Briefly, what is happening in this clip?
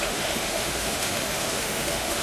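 Steady, even hiss of background noise with no distinct events.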